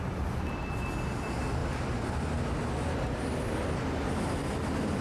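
Steady background noise with a low hum, unbroken throughout.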